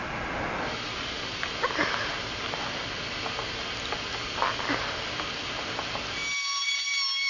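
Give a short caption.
Aluminum tape being peeled off a plastic part, a faint hiss with small crackles.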